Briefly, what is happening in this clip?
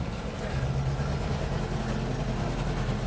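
Engine of a Soviet military all-terrain truck running steadily as the truck drives over a rough, bumpy dirt track, heard from inside the cab.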